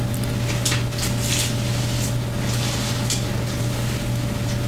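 Steady low background hum, with a few faint, soft handling sounds from fingers pinching and sealing a stuffed ball of dough.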